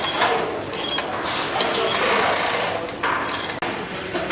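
Engine assembly line ambience: light metallic clinks and clatter of tools and engine parts being handled, with short high ringing tones, over a steady factory background noise.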